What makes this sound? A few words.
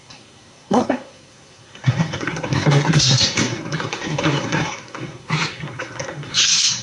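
budgerigar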